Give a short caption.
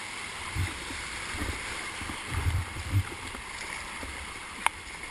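Rushing whitewater of a river rapid heard from a kayaker's helmet, with the splashes and low thumps of paddle strokes.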